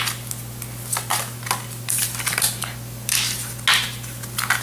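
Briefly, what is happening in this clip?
Tarot and oracle cards being shuffled and handled by hand.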